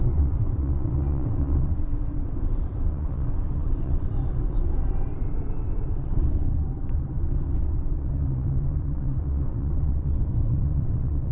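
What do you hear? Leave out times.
Steady low road and tyre rumble inside a moving car's cabin at highway speed, with the engine running underneath.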